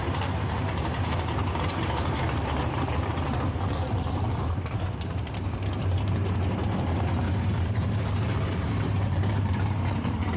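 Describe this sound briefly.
Drag-race cars' engines idling as they drive slowly past.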